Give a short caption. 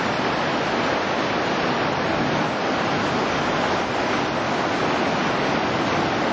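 Loud, steady rush of a large waterfall heard close up in its spray: Vernal Fall on the Merced River.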